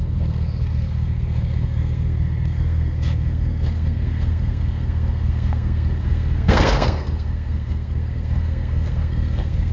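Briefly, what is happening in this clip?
Dodge C600 grain truck's engine idling steadily.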